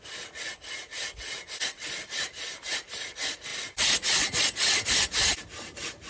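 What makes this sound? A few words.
hand saw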